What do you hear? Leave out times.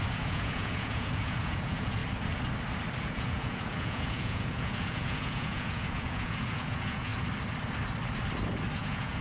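John Deere S780 combine running at harvest load as it cuts corn: a steady machine noise that eases slightly as the combine draws away.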